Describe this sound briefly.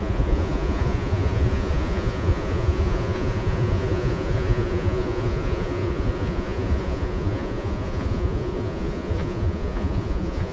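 Steady low rumble and hum of an underground MRT station concourse.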